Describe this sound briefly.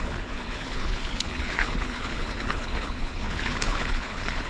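Mountain e-bike's knobby tyres rolling over a gravel and dirt track, a steady rumble with wind on the microphone and small stones clicking now and then.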